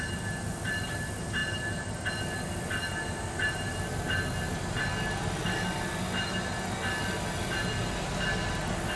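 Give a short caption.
Diesel switcher locomotive, an EMD MP15AC, running slowly across a steel truss bridge.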